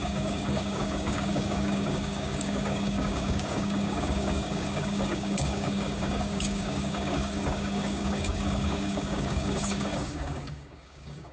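Samsung front-loading washing machine running, its drum motor giving a steady hum while the drum turns fast with the wet load, with two sharp ticks a little over halfway through. About ten seconds in, the motor winds down and the drum comes to a stop.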